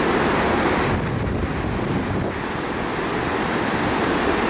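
Wind blowing across the microphone over the steady rush of a cruise ship's wake churning behind the stern.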